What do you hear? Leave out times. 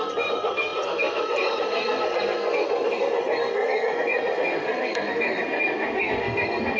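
LGB G-scale model steam locomotive and coaches running past on garden railway track: a steady rolling rumble and motor hum.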